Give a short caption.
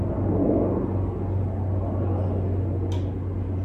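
A steady low hum in a small kitchen.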